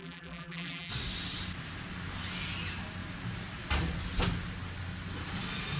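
WFL Millturn M60 CNC turn-mill machine running: a steady low hum, with two short hisses in the first three seconds and two sharp knocks about four seconds in.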